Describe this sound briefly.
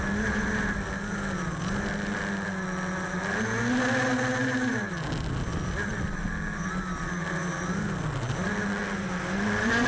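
Quadcopter motors and propellers, heard close up from a camera mounted on the airframe: a loud, steady buzzing whine that rises and falls in pitch several times as the throttle changes.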